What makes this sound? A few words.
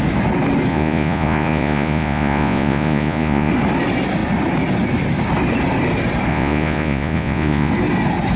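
train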